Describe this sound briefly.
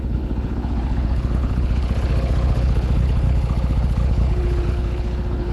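Bolens GT1800 garden tractor's engine running steadily.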